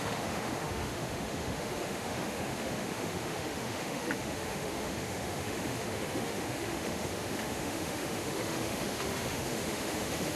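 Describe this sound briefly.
River rapids rushing: a steady, even roar of running water.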